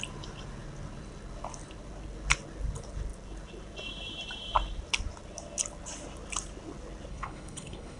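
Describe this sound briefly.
Close-miked eating sounds of a person eating fish curry and rice by hand from a steel plate: chewing and mouth smacks with many small scattered clicks, mixed with fingers picking at the food on the plate.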